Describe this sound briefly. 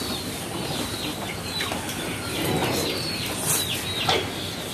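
Mostly quiet eating sounds: a few faint clinks of metal forks against plates as noodles are twirled and eaten, with a few faint bird chirps in the background.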